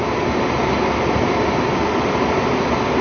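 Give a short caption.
Steady noise from the goods trains standing on the tracks nearby.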